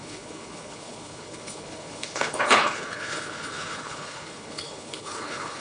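Fly-tying scissors snipping and clinking on the bench: a short cluster of sharp metallic clicks about two and a half seconds in, with faint ringing after, and a few lighter ticks later.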